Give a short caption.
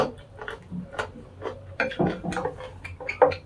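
Close-miked chewing of crispy pork cartilage fried rice.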